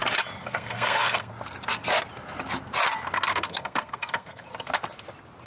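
Metal clicks, clanks and scrapes from a manual RV patio awning arm and its fittings as they are handled and adjusted: a rapid, irregular string of sharp knocks with short scraping rustles between them.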